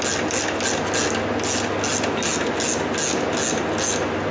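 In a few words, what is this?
ratchet wrench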